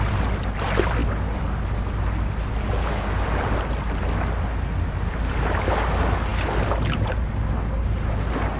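Small waves washing up a sandy shore and against the hull of a beached polypropylene boat, several surges a few seconds apart, over a low steady rumble of wind on the microphone.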